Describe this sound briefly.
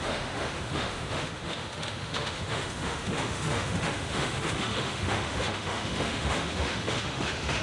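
A Krupp fireless steam locomotive hauling a train of tank wagons.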